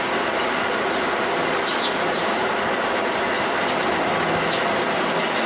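Elevated subway train running past: a steady rumble with a few brief high metallic squeals.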